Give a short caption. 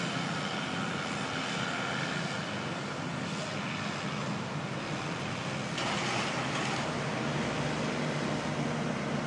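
Engines of a flatbed truck and a small forklift running steadily, a continuous low hum over a broad wash of city noise.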